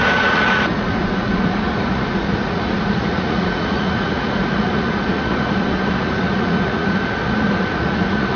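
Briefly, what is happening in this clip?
Electric train standing at a station.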